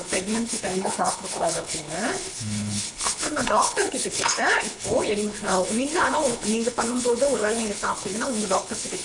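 A woman talking over a steady rubbing, scraping noise.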